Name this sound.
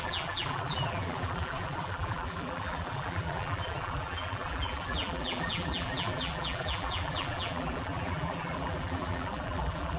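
bird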